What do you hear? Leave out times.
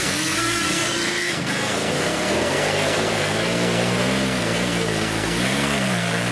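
Two-stroke off-road motorcycle engines revving hard, the pitch climbing and falling constantly.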